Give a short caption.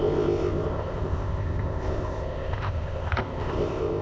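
Motor vehicle engines running steadily.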